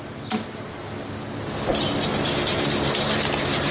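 A knife cutting into a large shark's hide and flesh: one sharp knock about half a second in, a lighter one near two seconds, then a dense scratchy crackle as the blade saws through. A steady low hum runs underneath.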